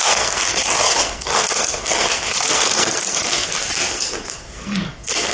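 Kraft paper envelopes and sheets rustling and crinkling as they are handled and slid together, dropping briefly to a lull about four and a half seconds in.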